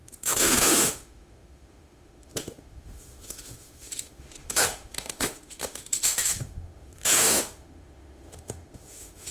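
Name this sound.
packing tape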